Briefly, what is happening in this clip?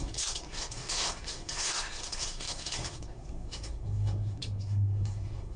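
Foil wrapper of a trading-card pack crinkling and tearing as it is ripped open by hand.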